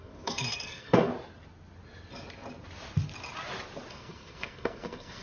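A glass coffee jar and mugs being handled on a kitchen worktop: two sharp, ringing clinks about half a second in, a dull knock later on, and small taps and clatters in between.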